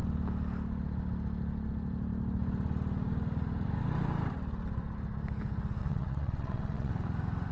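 Honda Wave 110i's small single-cylinder four-stroke engine running steadily under load as the underbone motorcycle is ridden over a rough dirt trail; the engine note drops slightly about six seconds in.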